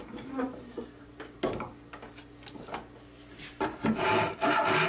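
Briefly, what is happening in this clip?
Japanese pull saw cutting wood, trimming protruding board ends flush.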